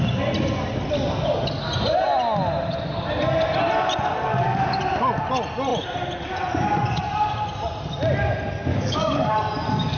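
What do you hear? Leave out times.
A basketball bouncing on a hardwood gym floor during play, as repeated short knocks, with players' and spectators' voices ringing in a large, echoing gym.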